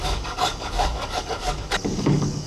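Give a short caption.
Block of hard Pecorino Romano cheese scraped back and forth over a fine metal rasp grater into a wooden bowl, in repeated rasping strokes.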